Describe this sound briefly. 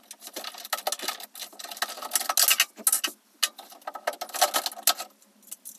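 Plastic Lego bricks being pulled apart and handled: irregular clicks, snaps and rattles in bursts, with short pauses between them.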